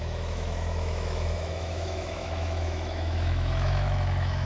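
Skoda Kodiaq 4x4 SUV's engine running steadily under load as the car climbs a slippery unpaved slope without wheelspin. Its note rises slightly about three and a half seconds in.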